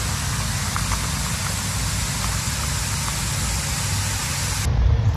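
Steady outdoor background noise, a low rumble with a hiss over it and a few faint ticks. The character of the noise changes abruptly near the end.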